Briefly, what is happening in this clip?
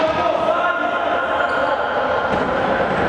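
Futsal being played in an echoing gym hall: the ball thudding off feet and the wooden floor, players shouting to each other, and short high shoe squeaks on the floor.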